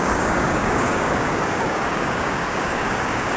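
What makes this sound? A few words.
surf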